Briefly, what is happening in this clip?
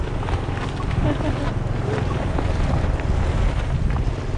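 Wind buffeting an action camera's microphone, a steady low rumble, with faint indistinct voices over it.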